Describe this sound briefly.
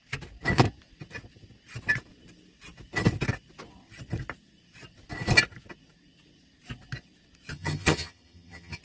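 Galvanized square steel tube and a steel ruler being handled on a steel workbench: irregular sharp metallic clinks, taps and short scrapes, with quiet gaps between them.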